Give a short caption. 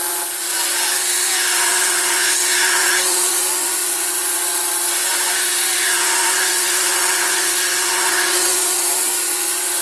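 Belt grinder running with a steady hum while a forged carbon-steel knife blade, held in a clamp-on bevel jig, is ground against the belt.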